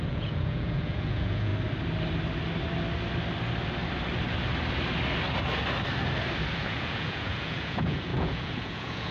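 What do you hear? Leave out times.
Car driving on a wet road, heard from inside: steady road and tyre noise with wind buffeting the microphone.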